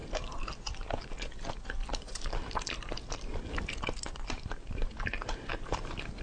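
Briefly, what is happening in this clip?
Close-miked eating: a woman biting and chewing food, with frequent short, irregular clicks from mouth and food all through.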